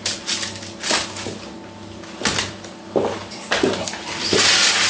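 Light knocks and clinks of bowls and dishes being picked up and moved on a kitchen counter, with a brief rustle about four and a half seconds in.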